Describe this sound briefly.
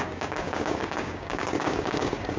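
Fireworks going off.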